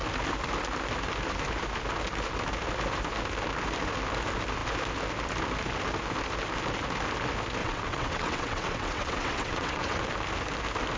Rain Loop 3
Loopable rain
Olympus LS-12, internal capsules
field-recording, loop, loopable, nature, rain, rainfall, shower, sprinkle, weather